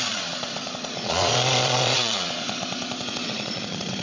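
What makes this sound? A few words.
chainsaw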